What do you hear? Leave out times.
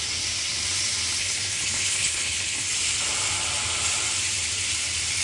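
Chicken breasts sizzling on a ribbed cast iron grill griddle.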